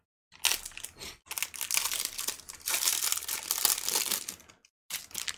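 Foil wrapper of a 2020 Topps Baseball Series One card pack crinkling and tearing as it is ripped open by hand, in about four stretches with brief pauses between them.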